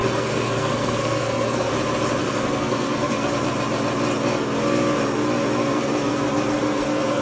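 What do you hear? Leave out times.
Electric tabletop cotton candy machine running: its motor spins the heated sugar head with a steady hum while flavoured sugar is spun out into floss.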